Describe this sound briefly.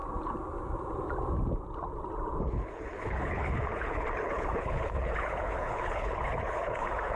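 Muffled underwater noise picked up by a camera held underwater: water rushing and churning against it.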